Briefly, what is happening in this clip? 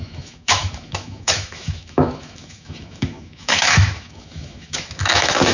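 Tape wrap being peeled and torn off a factory electric-fan wiring harness by hand.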